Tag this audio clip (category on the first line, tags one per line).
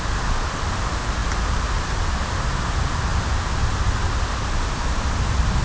Soundscapes > Nature
meadow
raspberry-pi